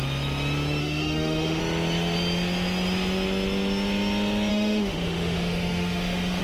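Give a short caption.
Race car engine heard from inside the cockpit, pulling hard and rising in pitch.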